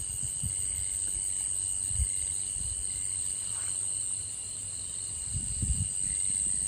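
Night insects chirring in a steady, high-pitched chorus. Scattered low thuds of boots stepping on wet, muddy ground come and go, with a cluster of them past the middle.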